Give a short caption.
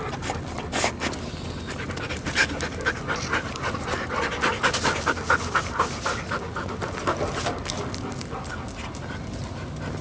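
Siberian Husky panting close up, a fast, even run of breaths that keeps going with short pauses.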